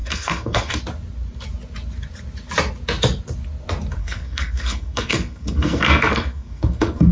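Tarot cards being shuffled by hand, a quick run of clicking flicks, then cards slid and laid down on the tabletop with scattered taps and rustles and one louder thump near the end.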